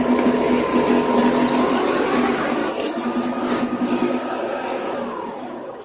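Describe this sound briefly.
Old jigsaw mounted under a homemade table, running steadily with a whine while its blade saws through a plywood sheet.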